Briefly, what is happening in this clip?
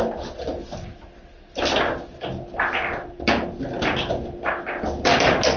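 Table football game in play: irregular sharp clacks and knocks as the ball is struck by the plastic players and rattles off the rods and table walls, with a few much louder hits.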